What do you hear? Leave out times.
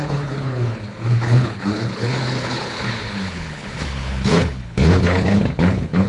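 Turbocharged, intercooled Ford Corcel engine being revved up and down repeatedly.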